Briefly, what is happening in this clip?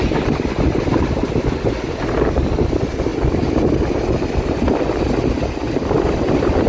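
Wind buffeting the microphone, a rough low rumble that rises and falls in gusts.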